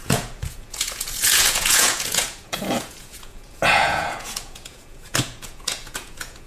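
Trading cards being shuffled and flipped through by hand, sliding and flicking against each other in an irregular rustle. The rustling is loudest between about one and two seconds in.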